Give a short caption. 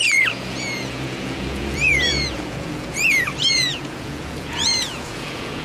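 Kittens mewing.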